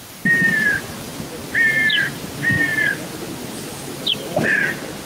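Bird calling: five short, slightly falling calls about a second apart, with a few brief higher chirps between them.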